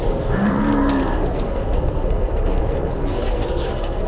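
A person's drawn-out vocal call, lasting about a second from about half a second in, its pitch rising then falling. It plays over steady low background noise, with a sharp knock near three seconds in.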